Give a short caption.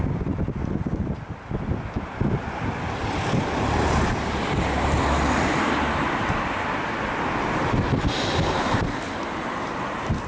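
Outdoor noise: wind buffeting the microphone over a steady rush of road traffic that swells and fades.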